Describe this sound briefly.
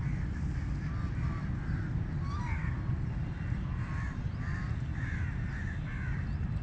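Flock of domestic ducks and geese calling.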